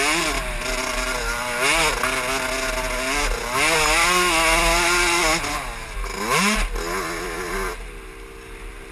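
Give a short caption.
KTM SX 65's small 65cc two-stroke single-cylinder engine being ridden hard, its pitch rising and falling again and again as the throttle opens and shuts.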